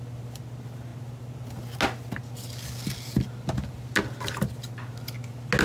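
Scattered clicks and taps of small craft pieces being handled on a cutting mat while ribbon and twine are tied onto tags, with a short rustle about two and a half seconds in. The sharpest knocks come a little over one and a half seconds in and near the end.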